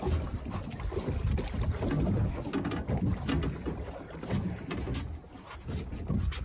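Water slapping and lapping against the hull of a small boat, with uneven gusts of wind on the microphone and a few light knocks.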